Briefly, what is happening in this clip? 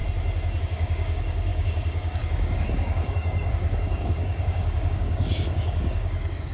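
Norfolk Southern diesel freight locomotives running past at low speed: a steady engine rumble with a thin high whine.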